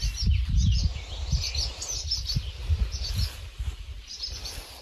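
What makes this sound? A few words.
bird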